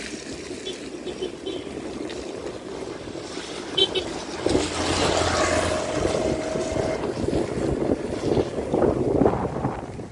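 Riding noise from a bicycle on wet pavement: tyres rolling and wind on the microphone. About halfway through it gets louder, with a steady hum and a held tone for a couple of seconds.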